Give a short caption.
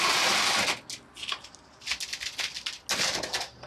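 Fabric truck-cap cover and its Velcro strips being pressed down and handled.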